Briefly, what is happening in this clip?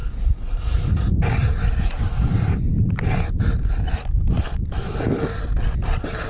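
Hand-cranked ice auger cutting through lake ice: a continuous grinding scrape as the blades shave the ice, broken by several brief pauses.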